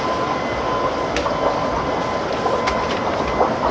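Steady background noise with a faint, constant high whine running through it and a few faint ticks.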